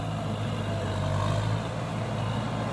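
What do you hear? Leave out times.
Kubota M95-series tractor's diesel engine running under load while it maneuvers through mud.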